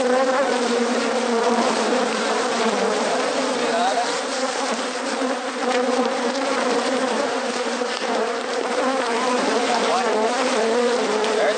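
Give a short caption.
Honeybees buzzing loudly around an opened hive, a dense steady hum.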